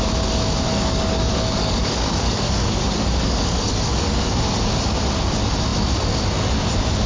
Ln., Sec., Xinguang Rd., Pingzhen Dist. - The train runs through
Next to the railroad tracks, The train runs through
Zoom H2n MS+ XY
Pingzhen District, Taoyuan City, Taiwan, 4 August